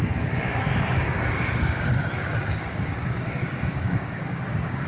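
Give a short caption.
Road traffic: motorcycles and a small truck driving past.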